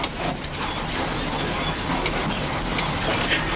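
Fire brigade vehicle driving on a rough forest dirt track, heard from inside the cab: a steady low engine and road rumble with frequent short knocks and rattles from the body and loose gear over the bumps.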